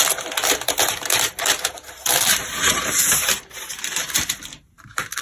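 Sheet of tracing paper crackling and rustling as it is peeled off and pulled away from the watercolour paper, with a louder rush of paper noise about two seconds in and a few scattered crackles near the end.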